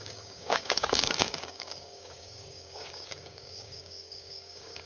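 An insect chirps steadily in quick, even high-pitched pulses, with a burst of rustling and crackling about half a second in.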